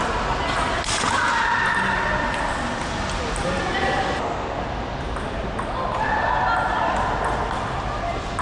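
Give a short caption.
Table tennis ball clicking off rubber bats and bouncing on the table through a rally: repeated short, sharp ticks at an uneven pace, over a background of voices in the hall.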